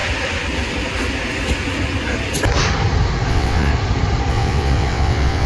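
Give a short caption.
After a brief dead silence, a steady outdoor rush of flowing river water and wind on the microphone, heavy in low rumble.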